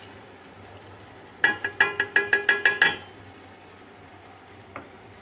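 A metal spoon tapped quickly against a metal cooking pot, about eight ringing clinks in a second and a half, with a single lighter click a couple of seconds later.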